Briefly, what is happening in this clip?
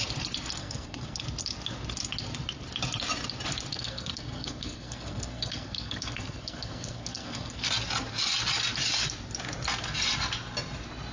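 A metal spoon stirring a thick, simmering jackfruit curry in a stainless steel frying pan: many quick clicks and scrapes of metal on the pan.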